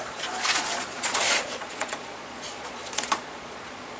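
Hard plastic cup holder being handled and shifted under a drill bit: scattered light rustles and clicks, with a sharper click near the end.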